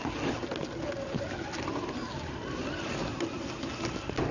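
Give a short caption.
Associated Electrics Element Trailrunner RC crawler driving over rough ground: its small electric motor whines, rising and falling with the throttle, among scattered knocks and clatter.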